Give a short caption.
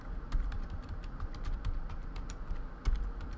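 Computer keyboard being typed on.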